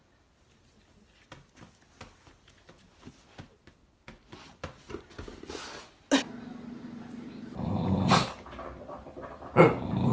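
A dog growling in low, rough bouts through the second half, the loudest about eight and ten seconds in, after several seconds of near silence with faint ticks.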